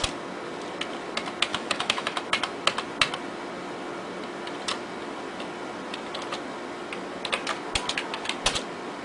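Computer keyboard keys being pressed to move through BIOS setup menus: quick runs of clicks in the first three seconds and again near the end, with a few single presses between.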